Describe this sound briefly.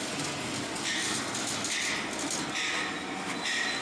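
Copper tubing being wound around a stainless-steel water tank.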